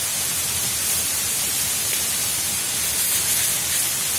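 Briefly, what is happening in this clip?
Steady hiss of falling water.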